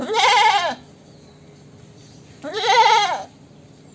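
A goat bleating twice, each bleat under a second long and arching in pitch, about two and a half seconds apart.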